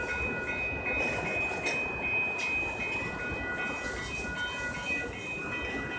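Freight train of boxcars, tank cars and covered hoppers rolling past close by: a steady noise of wheels on rails, with thin high tones coming and going over it.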